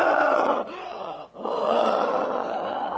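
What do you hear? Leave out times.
A person's voice making monster growls and groans in several long stretches, with short breaks between them: an actor voicing a possessed, demonic creature.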